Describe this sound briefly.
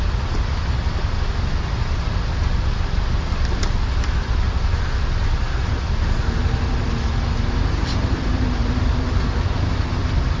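Steady wind rumble and road noise from a moving motorcycle, with the engine faintly audible beneath it.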